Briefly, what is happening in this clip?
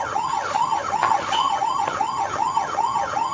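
Sifely smart door knob's built-in lockout alarm. A short beep.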